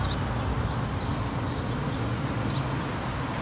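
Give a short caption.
Outdoor ambience of birds chirping over a steady low hum of road traffic.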